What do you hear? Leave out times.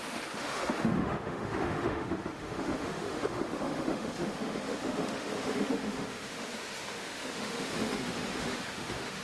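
Steady heavy rain falling.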